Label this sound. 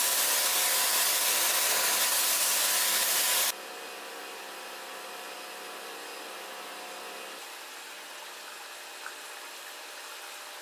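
pressure washer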